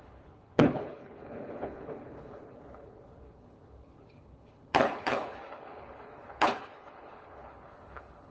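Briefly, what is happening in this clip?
Firecracker bangs with echoing tails.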